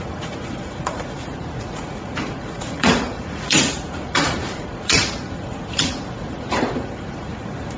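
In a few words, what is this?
sewing machine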